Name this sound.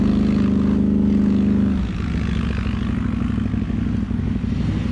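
ATV engine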